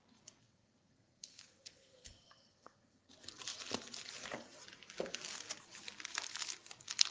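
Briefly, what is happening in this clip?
Plastic poly mailer crinkling and rustling in bursts as it is handled.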